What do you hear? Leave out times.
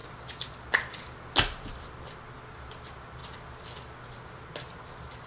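Scattered sharp clicks and taps from hands handling things on a tabletop, about a dozen over the half minute, some in quick pairs, over a low steady hum.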